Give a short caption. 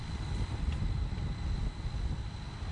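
Wind buffeting the microphone while riding a road bike, a dense gusty rumble.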